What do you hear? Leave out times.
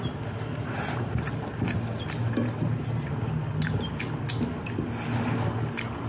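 Close-up eating sounds: chewing, and fingers squishing and mixing rice with pork and jackfruit on a metal plate, with a few sharp clicks. A steady low hum runs underneath.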